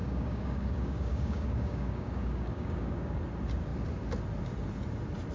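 Steady low rumble of a car driving, heard from inside: engine and road noise, with a couple of faint clicks about four seconds in.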